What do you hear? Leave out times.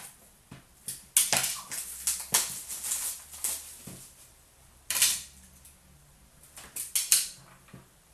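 Trading-card packaging and plastic card cases being handled and opened.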